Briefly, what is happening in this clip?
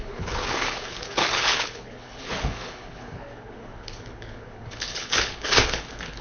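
Foil wrappers of trading card packs being torn open and crinkled, in repeated crackling bursts with short quiet gaps between.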